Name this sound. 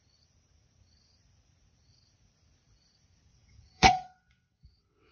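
air rifle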